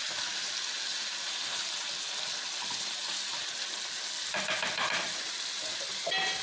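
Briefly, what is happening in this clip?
Meat sizzling as it browns in a clay tagine, stirred with a wooden spoon: a steady frying hiss with soft scrapes and knocks.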